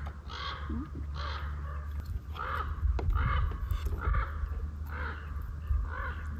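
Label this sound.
crow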